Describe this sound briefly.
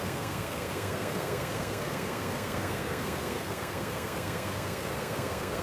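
Steady rush of a rocky forest stream pouring over small cascades.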